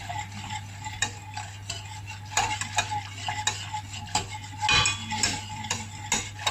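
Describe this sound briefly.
A metal spoon stirring pudding mixture in a stainless steel saucepan, clinking irregularly against the sides and bottom.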